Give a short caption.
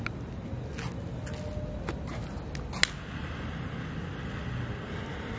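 Steady hiss of a butane jet-flame lighter held to the fuse of an anar (cone fountain firework), with a few sharp clicks.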